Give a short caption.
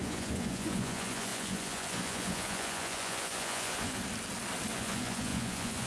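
Thunderstorm: rain falling steadily and hard.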